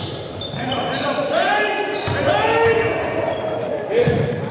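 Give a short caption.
Indoor basketball game sounds in an echoing gym: the ball bouncing on the hardwood court while players and people on the sidelines call out indistinctly.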